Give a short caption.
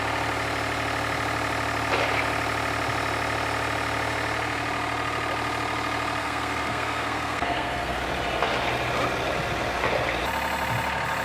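Engine of a track-mounted cable percussive drilling rig running steadily, driving its hydraulic system.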